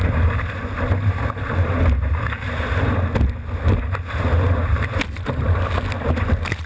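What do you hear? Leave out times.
Surf water rushing and sloshing over a surfboard-mounted GoPro as the board paddles out and rides a wave, with a heavy low rumble of water and wind buffeting the camera housing.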